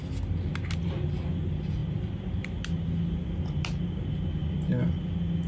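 A few small, sharp plastic clicks and taps as a mini power bank's built-in USB-C plug is worked into the charging port of a SMOK pod vape device, the sharpest click about three and a half seconds in.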